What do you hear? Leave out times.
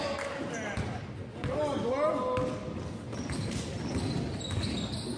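Basketball bouncing on a gym's hardwood floor, with players and spectators calling out, all echoing in a large gymnasium.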